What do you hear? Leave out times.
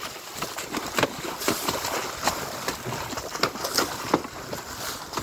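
Water rushing and splashing along the side of a small wooden boat, with a hooked tuna splashing at the surface beside the hull as it is hauled in on a handline.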